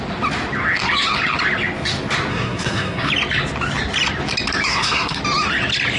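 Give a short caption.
A group of caged budgerigars chattering, with dense, overlapping short chirps and squawks that keep on without a break.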